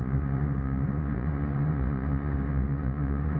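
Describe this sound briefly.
ICP Bingo ultralight's engine and propeller running steadily in flight, a constant drone heard from inside the cockpit.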